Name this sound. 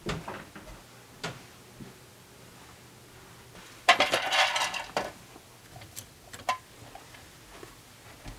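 thread spools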